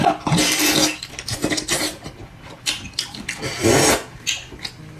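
Wet slurping and sucking as shellfish meat and sauce are drawn from the shell by mouth, with soft wet mouth clicks between. The loudest slurp comes about four seconds in.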